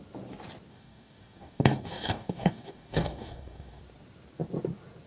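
Irregular knocks and scraping rubs of handling noise, bunched between about one and a half and three seconds in, with two more knocks near the end.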